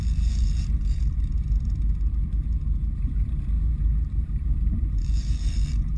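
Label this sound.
fishing reel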